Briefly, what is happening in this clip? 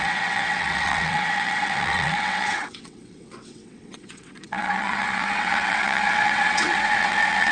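Mini milling machine running with a steady motor whine as an end mill cuts a metal block, with an uneven rumble of cutting that comes and goes.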